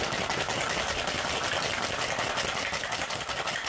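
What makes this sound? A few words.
cocktail shaker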